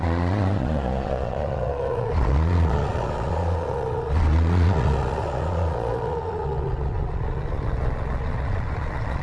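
Scania 113 H truck's diesel engine idling, blipped twice about two seconds apart, with the turbocharger's whistle falling away after each rev. The turbo is fitted with a 'pente' (a comb in its intake) to make it sing.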